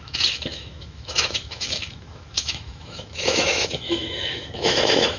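A child slurping and chewing instant noodles: several short slurps, then two longer slurps in the second half.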